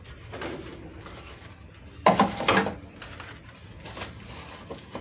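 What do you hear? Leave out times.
Glass sauce bottles being set down and shifted on a wooden cabinet shelf: a series of separate knocks and clinks.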